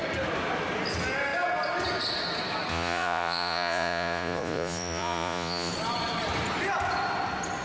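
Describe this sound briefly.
Basketball game in play on an indoor court: the ball bouncing as it is dribbled, with short high squeaks of sneakers on the floor, in a large echoing hall.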